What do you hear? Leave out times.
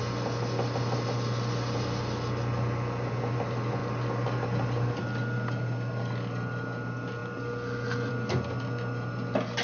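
Metal lathe running with a steady motor hum, its cutting tool turning down a small metal collar.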